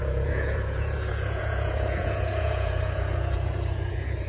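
Steady low rumble of outdoor background noise, with a faint hum holding one pitch through the middle.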